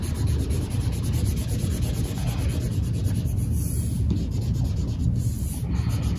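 Felt-tip marker tip on paper, dabbing small freckle dots in a run of light, quick taps and scratches.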